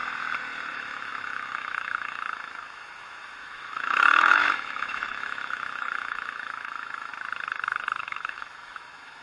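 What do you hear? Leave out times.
Motorcycle engine running while riding, swelling and easing as the throttle is opened and closed, with two short loud bursts.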